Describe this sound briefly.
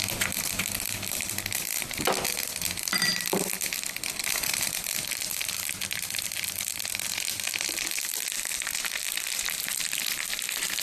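Mustard seeds, dried red chillies and curry leaves crackling and spluttering in hot oil in a small pan for a sambar tempering, with a few louder clicks.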